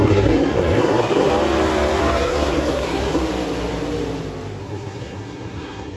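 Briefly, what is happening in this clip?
A field of dirt late model race cars' V8 engines running on the track, with pitch wavering as they rev.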